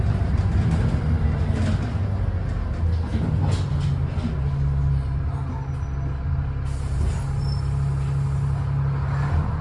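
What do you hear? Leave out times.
Bus diesel engine heard from inside the saloon, its note falling as the bus slows.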